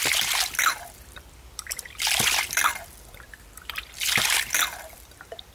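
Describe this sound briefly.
Homemade ram pump working with a 5/4-inch slide check valve as its waste valve.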